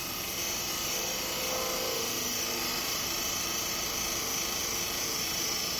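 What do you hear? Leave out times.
D-Way beading tool cutting a bead into wood spinning on a lathe.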